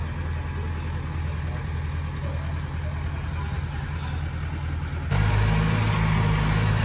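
Diesel engine of heavy earthmoving machinery running steadily with a low, even hum. About five seconds in, the sound abruptly becomes louder and deeper.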